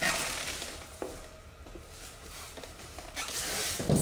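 Styrofoam packing and a cardboard box rubbing and scraping as a mitre saw's motor assembly is worked loose and lifted out of the foam. The sound is loudest in the last second, with a knock just before the end.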